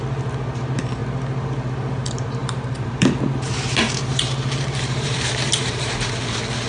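A metal fork clicking and scraping against a plate, with a few sharp clicks about three to four seconds in, over a steady low hum.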